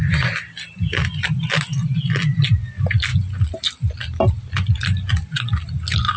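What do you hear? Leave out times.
Close-up chewing of a fried fish head eaten by hand, a steady run of chews with short breaks and many sharp wet mouth clicks.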